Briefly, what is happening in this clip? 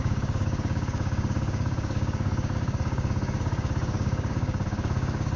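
Outrigger fishing boat's engine running steadily while the boat is under way, loud and even throughout with no change in pitch.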